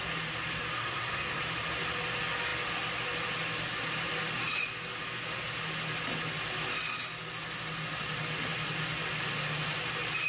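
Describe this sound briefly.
Biro Model 55 meat band saw running with a steady hum while pork loins are cut into Western ribs.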